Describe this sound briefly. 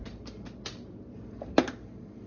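Hands brushed and slapped together to shake off seasoning powder, with a few sharp clicks and knocks.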